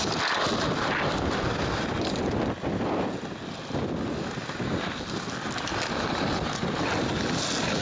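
Skateboard wheels rolling over concrete, a steady rumble, with wind buffeting the microphone.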